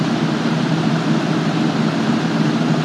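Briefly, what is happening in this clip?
Air conditioner running with a steady low hum and hiss.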